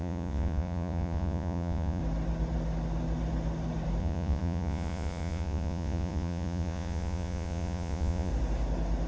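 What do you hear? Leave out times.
Concrete pump truck running while pumping concrete through its boom.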